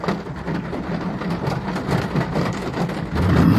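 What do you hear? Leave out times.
Rain falling on a car's windshield and roof, heard from inside the car as a steady wash with many small drop hits.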